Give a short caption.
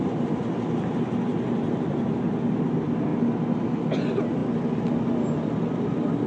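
A line of police cars and SUVs rolling slowly past one after another, a steady drone of engines and tyres, with a few faint voices of onlookers.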